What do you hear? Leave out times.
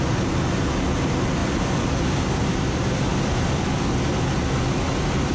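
Steady, loud rushing noise inside a glider's cockpit, with no engine and no distinct knocks or tones.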